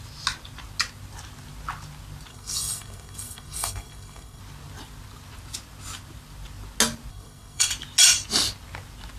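Eating at close range: small clicks and rustles of a fork on a plastic takeaway container, and noodles being slurped off a fork, with a few louder slurps and clatters near the end. A low steady hum runs underneath.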